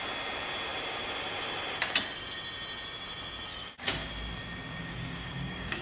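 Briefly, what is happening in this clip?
Electrostatic bells (Franklin-style static bells) ringing in a dense, continuous tinkling, their clapper driven to and fro by static charge from the cathode-ray-tube television screens.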